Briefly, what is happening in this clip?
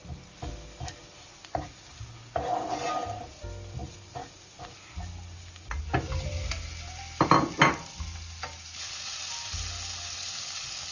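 Cooking in a frying pan.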